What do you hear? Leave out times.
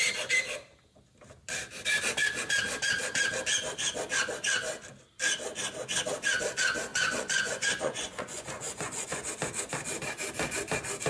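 Small hand file rasping back and forth in a square clip hole in an aftermarket bumper's mounting tab, enlarging the undersized hole so the clip will fit.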